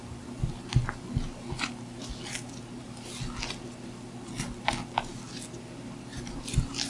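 Spatula folding and scraping thick pound cake batter in a glass bowl, with flour still being worked in: irregular soft wet squelches and scrapes, with a few light knocks against the bowl. A steady low hum sits underneath.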